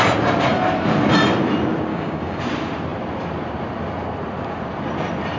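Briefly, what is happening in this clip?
Covered hopper cars rolling slowly along yard track as a cut is shoved toward a kick.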